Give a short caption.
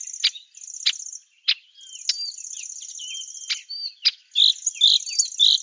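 Small songbirds chirping in quick, sharp notes over a high, dry insect trill.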